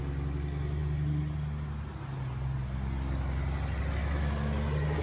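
Heavy trucks passing on the road, their diesel engines running with a steady deep drone that grows louder near the end, and a faint high whine above it.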